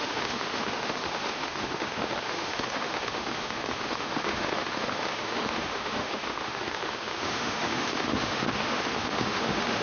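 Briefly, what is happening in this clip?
Steady heavy rain falling: a dense, even hiss of drops dotted with many small ticks.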